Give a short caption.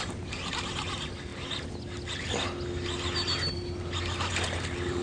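Fishing reel being cranked to bring in a hooked fish, a steady mechanical sound.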